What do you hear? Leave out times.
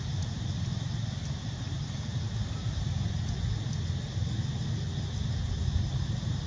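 Steady outdoor background noise: a constant low rumble under an even, insect-like hiss.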